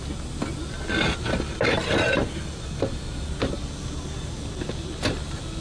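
Concrete roof tiles being handled and set in place: scraping and rubbing about a second in, then three short, sharp clacks.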